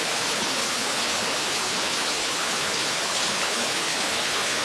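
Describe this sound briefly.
Steady rainfall: an even, unbroken hiss of rain coming down on the ground and surroundings.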